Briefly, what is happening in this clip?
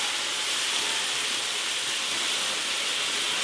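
Chicken breasts frying in a hot pan during a cognac flambé: a steady hiss of sizzling fat and burning alcohol.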